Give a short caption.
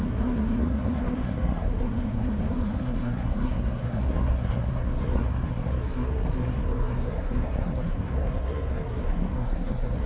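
A 2018 Mercedes-Benz Actros truck of about 20 tonnes driving at a steady pace: a low, steady engine drone with road and tyre noise, without gear changes or revving.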